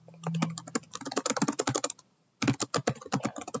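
Typing on a computer keyboard: a fast, irregular run of keystrokes with a brief pause a little over two seconds in.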